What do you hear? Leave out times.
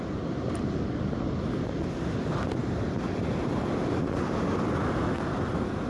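Ocean surf breaking on a beach, with wind on the microphone.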